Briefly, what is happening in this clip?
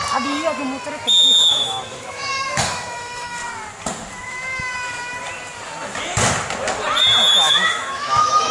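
A volleyball rally on an outdoor court.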